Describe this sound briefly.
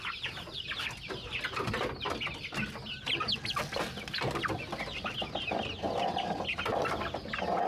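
Kampung chickens clucking in their pen, many short calls overlapping.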